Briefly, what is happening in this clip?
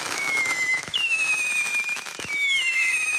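Consumer aerial fireworks firing: rapid pops, bangs and crackling.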